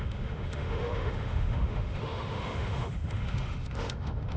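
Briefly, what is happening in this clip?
Electric drivetrains of 1/10-scale RC rock crawlers whining in short bursts as they crawl, with scattered clicks, crunches and scrapes of tyres and chassis on sandstone and grit, over a steady low rumble of wind on the microphone.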